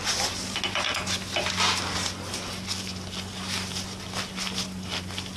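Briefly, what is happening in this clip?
Small metallic clicks and scrapes of a hex key working a set screw in the steel handle sleeve on a lathe spindle.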